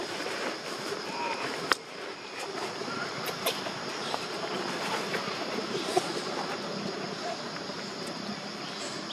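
Steady high-pitched insect buzzing, with faint rustles and a sharp click about one and a half seconds in.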